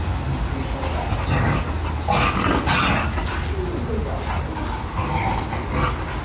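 Dogs vocalizing during play: a few short sounds about two and a half seconds in, then thin whines rising and falling in pitch.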